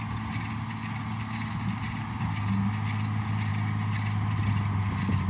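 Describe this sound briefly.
New Holland T7.200 tractor's six-cylinder diesel engine running steadily as it pulls and drives a McHale Fusion 2 baler-wrapper through silage rows.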